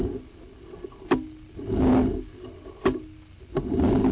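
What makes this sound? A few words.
camera cable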